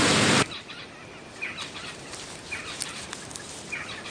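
A steady rush of waterfall noise cuts off suddenly under a second in. It gives way to faint outdoor background with a bird calling three times, each a short falling chirp, about a second apart.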